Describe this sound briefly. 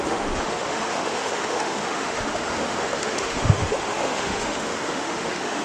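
Mountain stream running steadily over stones.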